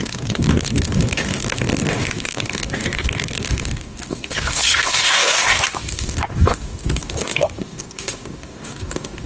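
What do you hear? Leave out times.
A knife cuts into a spaghetti squash and scrapes out its seeds and pulp, with many small crackles and crunches throughout.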